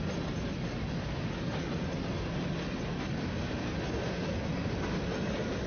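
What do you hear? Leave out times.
A train's cars rolling steadily past on the rails.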